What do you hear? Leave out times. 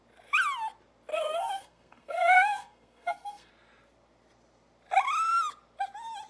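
Small shaggy dog vocalizing in a series of about six high, whining calls that slide up and down in pitch, in two bursts, begging its owner for bacon and attention.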